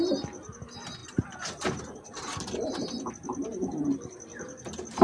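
Domestic pigeons cooing in a loft: a string of low, rolling coos from more than one bird, overlapping and coming again every second or so.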